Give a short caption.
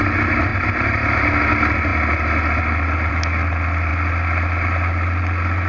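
Racing kart engine running at speed, heard close up from on board.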